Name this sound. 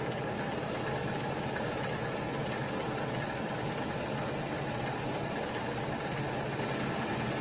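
milling machine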